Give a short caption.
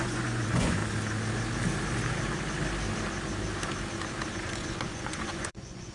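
Dump truck's engine idling with a steady low hum while a tyre chain is fitted to the rear wheel, with two sharp knocks of the chain.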